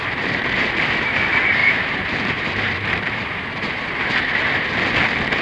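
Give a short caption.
Vespa GTS 300 scooter under way.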